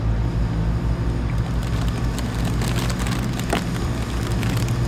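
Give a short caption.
Steady low hum of city traffic in the background.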